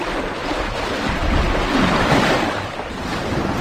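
Water rushing and splashing along a sailboat's bow as it cuts through the sea under sail, with wind buffeting the microphone; the rush swells briefly about two seconds in.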